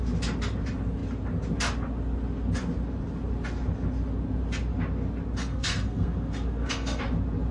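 Banvil/Envirofan Silver Line industrial ceiling fan running, a steady low motor hum with about a dozen sharp clicks scattered irregularly through it.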